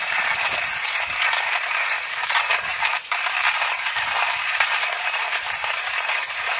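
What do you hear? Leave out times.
Hand-cranked coffee grinder grinding coffee beans.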